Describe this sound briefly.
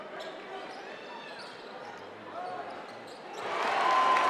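Basketball dribbled on a hardwood court amid arena crowd noise.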